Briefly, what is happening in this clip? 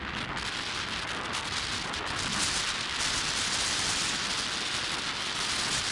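Wind rushing over the microphone of a moving bike: a steady, even rushing noise, with road and traffic noise mixed in.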